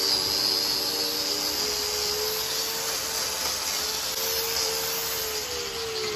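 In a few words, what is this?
angle grinder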